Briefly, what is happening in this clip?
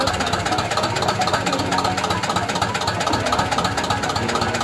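Restored Zetor 25A tractor's two-cylinder diesel engine idling steadily.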